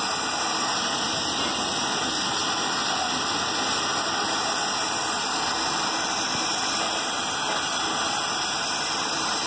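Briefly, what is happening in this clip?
Gas welding torch flame hissing steadily as it heats a brass lota for a joint.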